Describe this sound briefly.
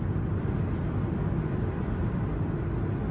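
Steady cabin drone of an Airbus A220-300 in flight, heard from inside the passenger cabin: a low, even rumble of the engines and airflow.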